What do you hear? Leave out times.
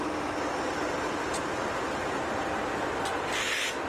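Union Pacific freight train rolling slowly past at about 5 mph.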